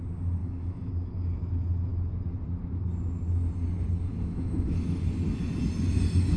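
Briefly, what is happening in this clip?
Freight train boxcars rolling past on the rails: a steady low rumble.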